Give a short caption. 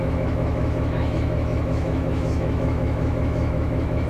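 A vehicle engine running steadily: a low rumble with a fast, even pulse.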